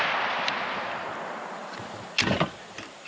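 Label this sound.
rifle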